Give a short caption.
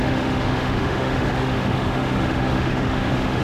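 A 50 hp outboard motor running steadily at cruising speed with a low, even hum. Wind and rushing water from the moving boat add a constant noise.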